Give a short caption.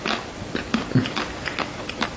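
Close-miked chewing of spicy stir-fried instant ramen noodles.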